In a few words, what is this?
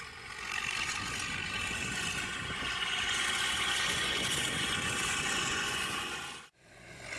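tractor engine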